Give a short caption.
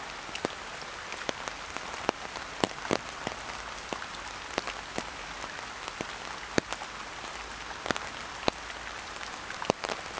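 Steady rain falling, with frequent sharp, irregular ticks of single drops landing close by.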